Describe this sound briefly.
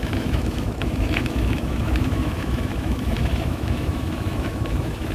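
City street ambience.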